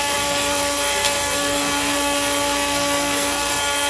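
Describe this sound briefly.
Steady electrical hum and fan hiss of running computer hardware: several unchanging tones over an even rushing noise.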